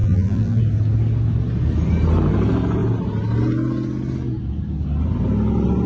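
Hummer H2 V8 engines rumbling as the trucks drive slowly past one after another, the sound swelling about two seconds in and again near the end.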